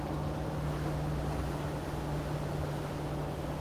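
Boat's outboard motor running at a steady speed, a constant hum over a rush of wind and water noise.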